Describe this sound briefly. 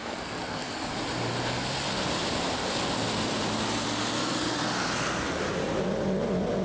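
Off-road 4x4 pushing through deep water.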